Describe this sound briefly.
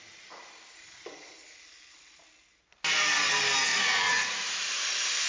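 Angle grinder cutting car-body sheet metal in two runs.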